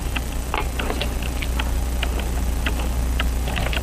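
Hamilton 916 pocket watch ticking: a quick run of small sharp ticks, with one louder click about three-quarters of a second in.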